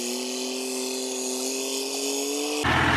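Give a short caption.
Massey Ferguson 231S tractor's three-cylinder diesel engine running.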